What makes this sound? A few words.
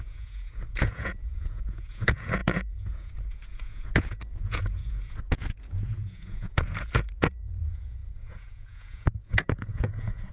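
ski pole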